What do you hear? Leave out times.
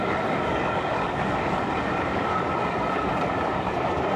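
Steam-hauled passenger train, a BR Standard Class 9F locomotive and its coaches, running past on the rails.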